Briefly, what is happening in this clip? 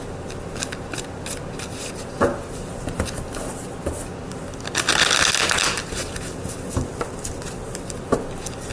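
A deck of tarot cards being shuffled by hand.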